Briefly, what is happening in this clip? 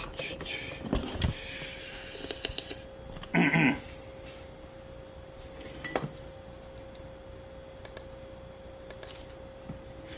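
Drinks can, cup-noodle cup and chopsticks handled and set down on a desk: scattered knocks, clicks and clatters over a faint steady hum.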